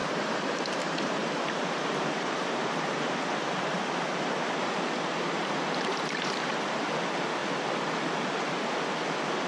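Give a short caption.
Mountain stream rushing over rocks: a steady wash of running water.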